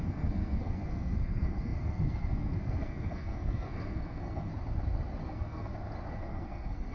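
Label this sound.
passenger train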